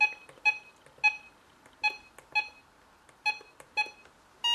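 RadioShack 12-262 weather alert radio giving short key-press beeps, about nine at irregular intervals, as its buttons step through the alert settings menu. Near the end comes a longer, louder beep.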